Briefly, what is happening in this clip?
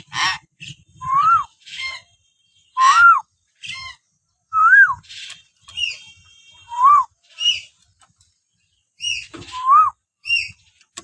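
Bornean hill myna calling in short separate bursts: loud whistles, sliding notes and harsh squawks.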